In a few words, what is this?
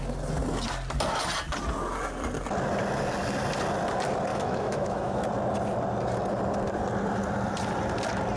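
skateboard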